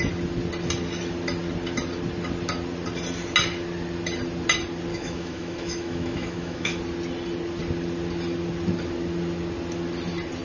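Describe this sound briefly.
Metal forks clinking and scraping on plates while eating chow mein.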